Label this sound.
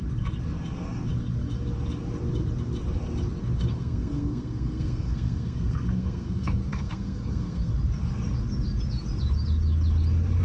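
ratchet wrench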